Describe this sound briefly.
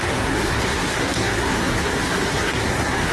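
Steady rain falling on wet ground, an even hiss with scattered drop ticks.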